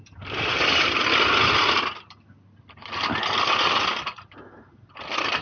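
Steel motorcycle lift being pushed along asphalt on its casters, a gritty metal rattle in three runs: two long ones and a short one near the end.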